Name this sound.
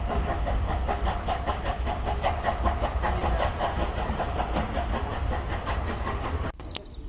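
steam train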